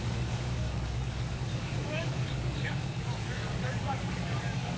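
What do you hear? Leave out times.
Classic cars and hot rods rolling slowly past at low speed, their engines idling with a steady deep rumble.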